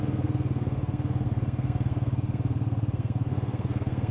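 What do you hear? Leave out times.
Motorcycle engine running steadily during a ride.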